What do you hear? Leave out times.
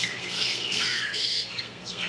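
Many shrill squawks and chirps overlapping in quick succession, from a group of animals calling, over a steady low hum.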